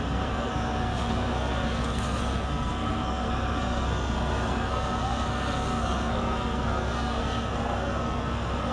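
Steady drone of a fire engine running its pump to feed charged hoselines, with the rushing noise of the water streams. A few constant tones run through it with no change in speed.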